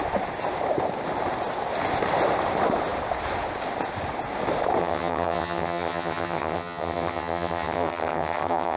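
Dry reed stems rustling and crackling as someone pushes through a dense reed bed, with many small snaps and cracks among a steady rustle.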